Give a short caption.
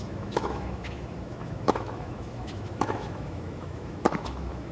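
Tennis ball being hit back and forth with rackets in a rally.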